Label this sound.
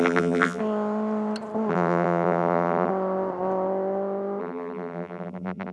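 car engine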